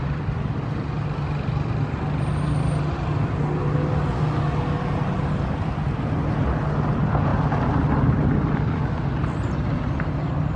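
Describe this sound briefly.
Boeing 737-800 jet engines running at low taxi power as the airliner rolls slowly past: a steady low drone with jet hiss over it.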